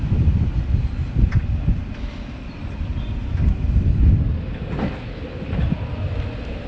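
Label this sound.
wind noise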